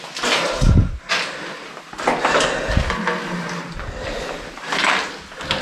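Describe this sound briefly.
Footsteps scuffing on a grit-strewn concrete floor in a small concrete room, irregular.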